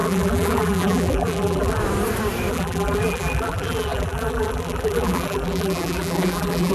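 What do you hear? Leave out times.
Honey bees buzzing in a mass around an opened hive.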